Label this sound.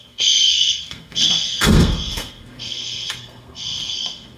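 fire alarm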